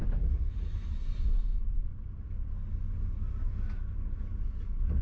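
Tour coach running on the move, a steady low engine and road rumble heard from inside the vehicle. A higher hiss drops away about two seconds in.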